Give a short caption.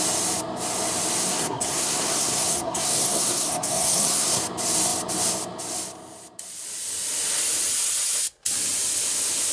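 Airbrush spraying paint in a run of bursts.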